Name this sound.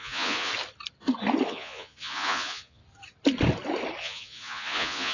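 water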